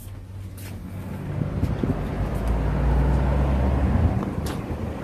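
A motor vehicle passing close by, its engine hum growing louder about two seconds in and fading after about four seconds.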